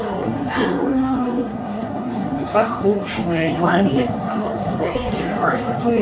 Eggenberger Alle, Graz, Austria - Tram Journey to FH Joanneum, Graz - Bim Journey to FH Joanneum, Graz
Journey through Eggenberg with the so called "Bim", the famous tram line of the City of Graz, Austria. Stopping at the station "FH Joanneum, University of Applied Sciences".